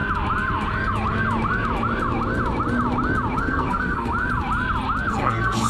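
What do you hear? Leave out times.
Police siren on a fast yelp.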